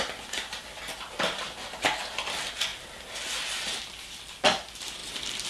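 Small cardboard box opened by hand: flaps and cardboard sliding and tapping in a handful of sharp clicks and scrapes, with light rustling as the wrapped contents are drawn out.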